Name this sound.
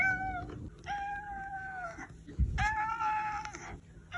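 cat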